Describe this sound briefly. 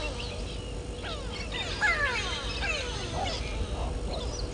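Birds calling in the bush.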